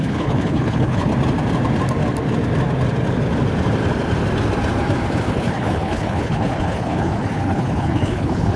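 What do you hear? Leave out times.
British Rail heritage diesel locomotive engine running steadily.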